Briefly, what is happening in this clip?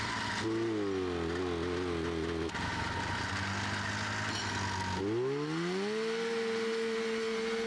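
1989 Arctic Cat Jag snowmobile's Suzuki 500 cc two-stroke engine running under throttle. Its pitch wavers unevenly early on.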